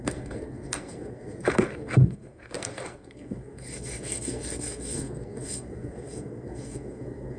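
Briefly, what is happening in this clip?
Scattered small clicks, knocks and rustles of handling close to the microphone over quiet room noise and a faint steady high whine.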